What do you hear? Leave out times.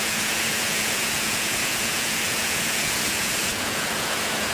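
Wind rushing over the camera's microphone in free flight, a dense steady hiss, with a faint low steady hum underneath.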